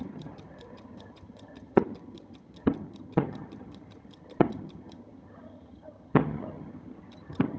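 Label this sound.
fireworks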